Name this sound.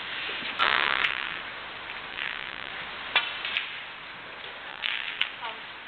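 snooker balls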